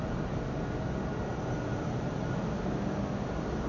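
Steady drone of machinery in a tanker's engine room, a dense even noise heaviest in the deep range with faint steady hum tones.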